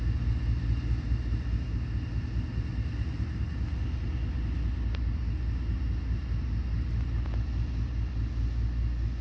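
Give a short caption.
CSX GE diesel locomotive working as the distributed power unit on a departing freight train, its engine running with a steady low rumble that slowly fades as it pulls away.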